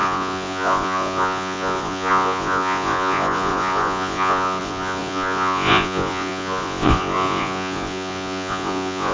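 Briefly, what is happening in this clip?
Hog dogs barking and baying steadily in the distance.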